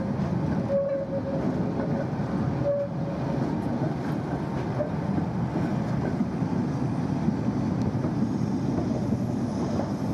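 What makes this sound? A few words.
tram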